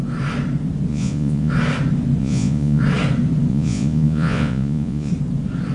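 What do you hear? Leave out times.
A person breathing hard in and out while exercising.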